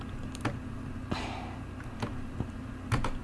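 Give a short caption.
A handful of separate, quiet clicks from a computer keyboard and mouse, irregularly spaced.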